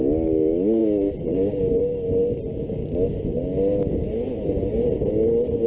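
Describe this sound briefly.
2018 Beta XTrainer two-stroke dirt bike engine running under way, its pitch rising and falling again and again as the throttle is worked, over a constant low rushing noise at the helmet-mounted microphone.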